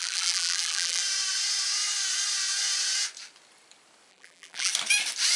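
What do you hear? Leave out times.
Lego Mindstorms NXT servo motors driving the robot's wheels, whining in two runs.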